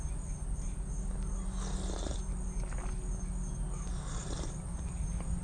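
Insects chirping in a steady, high-pitched pulsing drone over a low steady hum, with a few light handling knocks about one and a half to two and a half seconds in.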